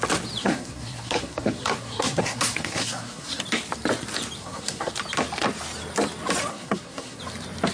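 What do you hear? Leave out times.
Scattered knocks and taps on cement and a plastic mould, with chickens clucking.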